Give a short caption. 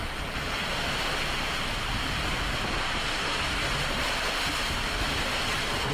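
Water rushing and a double raft sliding through the enclosed tube of a water coaster: a loud, steady rush throughout.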